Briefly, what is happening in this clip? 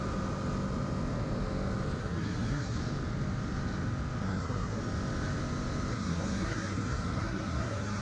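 Kawasaki Z650's parallel-twin engine running on the move, its note rising and falling with the throttle over a steady rush of wind noise.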